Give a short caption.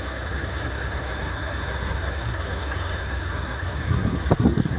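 Diesel engines of a hydraulic excavator and small crawler bulldozers running with a steady low drone, as the excavator works to free the bulldozers bogged down in mud.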